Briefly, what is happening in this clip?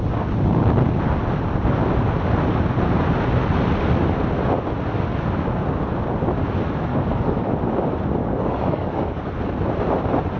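Wind buffeting the microphone of a motorcycle-mounted camera at highway speed, a loud unsteady rush that gusts up and down.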